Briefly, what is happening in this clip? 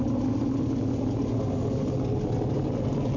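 Big-block V8 of a dirt modified race car idling steadily and loudly.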